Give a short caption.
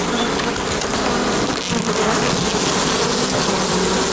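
Honeybees buzzing steadily over an open hive while a brood frame thick with bees is lifted out.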